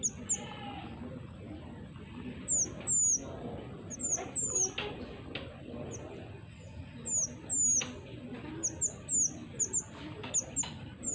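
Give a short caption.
Mantenan songbird calling.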